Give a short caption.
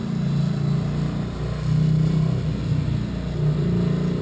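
Motorcycle engine running at low revs, a steady low rumble whose pitch drifts up and down a little.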